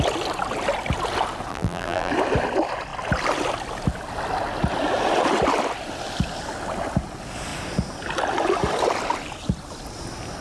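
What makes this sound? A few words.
sea waves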